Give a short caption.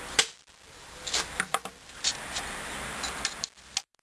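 Bamboo strip being split lengthwise.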